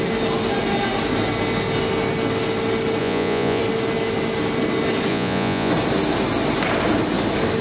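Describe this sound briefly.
Repkon rim roller (flow-forming) machine running.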